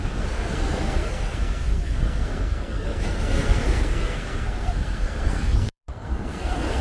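Small waves washing onto a sandy beach, with wind buffeting the microphone in a low rumble. The sound cuts out for a split second near the end.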